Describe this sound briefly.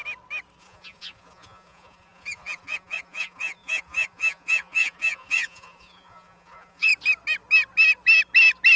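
Ospreys calling.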